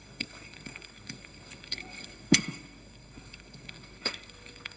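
Light clinks of cutlery, china and a silver serving dish at a dinner table, with one sharper knock about halfway through.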